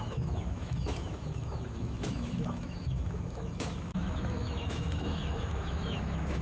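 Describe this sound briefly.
Chickens in the background.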